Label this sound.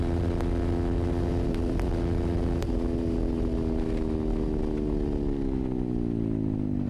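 motorcycle exhaust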